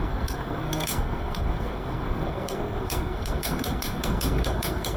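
Hero HF Dawn magneto flywheel rotor turned by hand, giving sharp metallic clicks: a few at first, then a quick run of them from about three seconds in. The clicks come from an iron leaf inside the flywheel that lacks its plastic guide and moves up and down as the rotor turns. This is the source of the bike's knocking noise, with a new timing chain set already ruled out.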